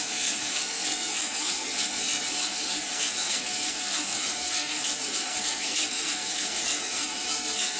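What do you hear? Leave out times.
Cormorant CR600 electric drum coffee roaster running early in the roast: coffee beans tumbling and rattling in the rotating drum over the steady sound of its motor and fan.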